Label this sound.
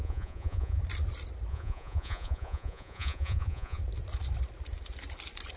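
wind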